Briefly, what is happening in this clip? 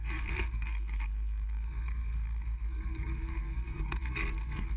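ATV engine running steadily while riding a bumpy dirt trail, with frequent knocks and rattles from the jolting ride.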